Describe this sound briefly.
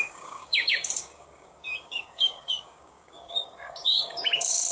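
Songbirds singing: a run of short chirps, quick falling whistles and buzzy notes in bursts, with brief gaps between phrases.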